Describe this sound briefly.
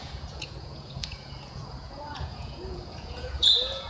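Macaques giving short, soft chirping coos, scattered through.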